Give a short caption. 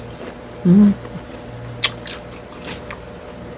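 Close-up eating sounds of raw lettuce leaves: crisp crunching bites and chewing, a few sharp crunches standing out.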